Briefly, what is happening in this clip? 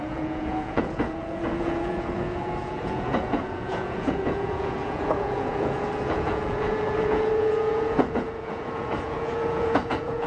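Kintetsu 8600 series electric train running.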